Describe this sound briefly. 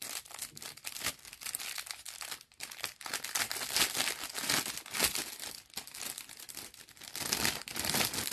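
Clear cellophane bags crinkling and crackling in the hands as pin badges are unwrapped from them, an irregular run of sharp crackles.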